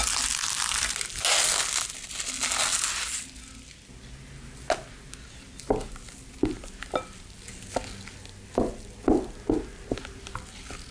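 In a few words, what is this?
cling film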